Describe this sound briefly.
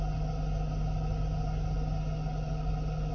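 Steady low hum and rumble of an idling vehicle engine, unchanging throughout.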